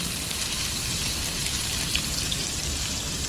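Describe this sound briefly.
Egg-soaked slices of bread frying in butter in a pan for French toast, sizzling steadily.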